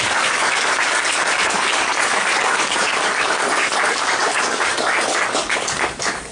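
Audience applauding: dense clapping that thins to a few scattered claps near the end.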